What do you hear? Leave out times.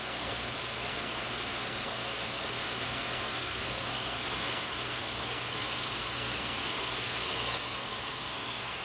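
BCF yarn spinning line running: godet rolls spinning yarn at speed, with a steady loud hiss over a constant low hum.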